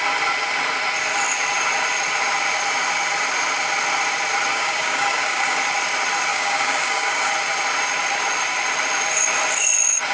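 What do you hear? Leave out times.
Metal lathe boring tool taking a light internal cut in a thin-walled miniature piston.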